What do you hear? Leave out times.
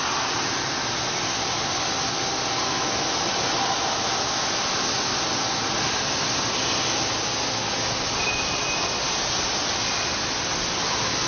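Steady, loud machinery noise in a metal shop: an even hiss with a faint steady tone beneath, unchanging throughout.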